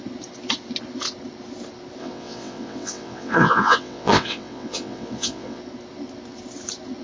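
Scattered light clicks and taps from trading cards and packs being handled on a table, with a short rustle and one sharp knock about four seconds in, as something is set down on the table.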